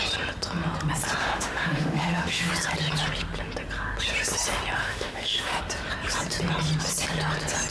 Some people praying into the "Abbaye de La Cambre" in Brussels, Belgium.
They are praying "Je vous salut Marie" (in French).
Sound recorded by a MS setup Schoeps
Microphone CCM41+CCM8
Sound Devices 302 mixer
MS is encoded in STEREO Left-Right
recorded in Brussels in 2008